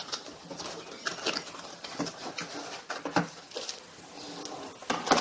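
A cardboard product box being opened and unpacked by hand, with light scrapes, taps and rustles of card and plastic, and a louder knock about five seconds in.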